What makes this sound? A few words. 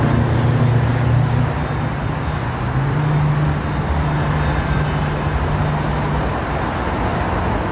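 steam whistle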